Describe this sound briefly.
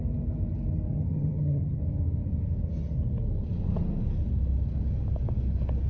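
Inside a West Midlands Railway Class 172 diesel multiple unit on the move: a steady low rumble of wheels on the track and the underfloor diesel engine.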